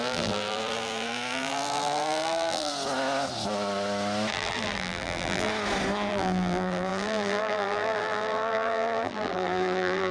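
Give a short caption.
Rally car engines revving hard as the cars pass through corners, the engine note rising and dropping with throttle and gear changes.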